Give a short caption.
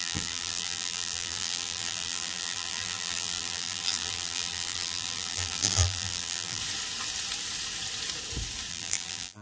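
Floured pig feet deep-frying in oil in a cast iron skillet: a steady sizzle, with scattered knocks and clicks as the pieces are turned with metal tongs.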